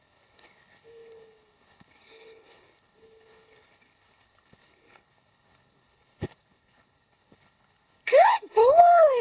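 A beagle-type dog yelps loudly twice about eight seconds in, each cry rising and then falling in pitch. Before that there are only faint soft sounds.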